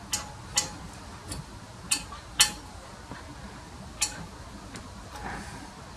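Allen key clicking in socket-head cap screws as they are turned into the cylinder mount of a model steam engine: a string of sharp, irregularly spaced metallic ticks. The screws are running in freely.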